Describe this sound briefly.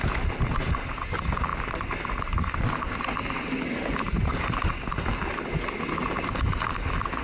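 Mountain bike ridden fast down a dirt trail, its chain, frame and wheels rattling and clicking steadily over the bumps, with irregular low thumps from the rough ground and wind on the microphone.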